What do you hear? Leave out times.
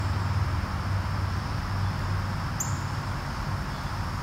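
Summer backyard ambience: a steady high drone of insects over a low steady rumble.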